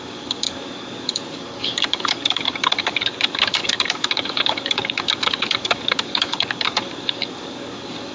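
Typing on a computer keyboard: a few single clicks, then a run of quick keystrokes lasting about five seconds, then a couple more clicks near the end.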